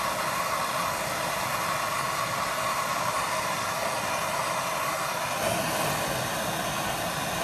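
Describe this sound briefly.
Hand-held gas torch burning with a steady, loud roaring hiss as its flame heats the steam boiler's coil fittings to free them for removal.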